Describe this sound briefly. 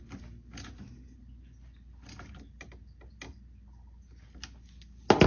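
Hand ratchet clicking in short runs as a battery terminal nut is tightened.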